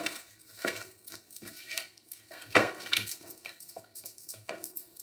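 A hand mixing masala-coated fish in a steel bowl: irregular soft wet squishes and scrapes with a few light clicks, loudest about two and a half seconds in.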